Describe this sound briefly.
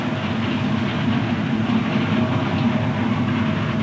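Corn combine harvester running steadily: an even engine drone with a constant rattle from the machinery.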